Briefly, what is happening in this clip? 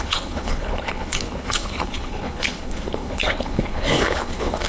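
Close-miked chewing and biting into chewy duck meat on the bone, with many small wet clicks and crunches.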